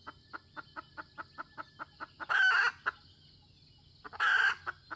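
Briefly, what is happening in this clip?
Red junglefowl calling.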